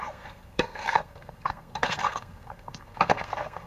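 Metal spoon clinking and scraping against a metal basin while marinated meat is tossed and mixed in it, in irregular strokes.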